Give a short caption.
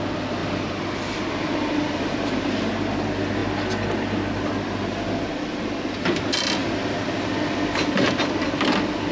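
Steady low mechanical drone of a steel motor yacht's machinery.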